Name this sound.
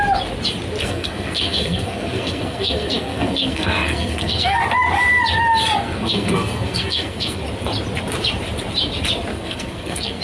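rooster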